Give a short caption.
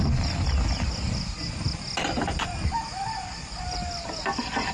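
A rooster crowing in three bouts, over a steady high chirring of crickets.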